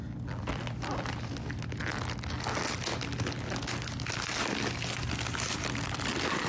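Gift wrapping paper crinkling and rustling as a present is unwrapped by hand, with sharp crackles, getting louder and busier from about two seconds in.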